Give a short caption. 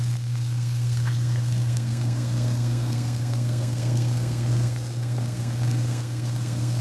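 Onions, garlic and canned sardines in tomato sauce sizzling as they fry in an aluminium pan.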